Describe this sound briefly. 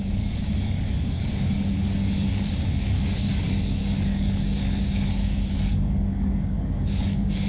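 Gravity-feed spray gun hissing with compressed air as it sprays paint, over the steady hum and rumble of the spray booth's fans.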